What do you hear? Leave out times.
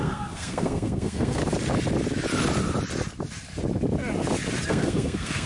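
Rustling and scraping of clothing and gear against rock as a person shifts about in a tight cave crawlway, mixed with wind buffeting the microphone from the steady breeze through the cave. The noise is rough and continuous.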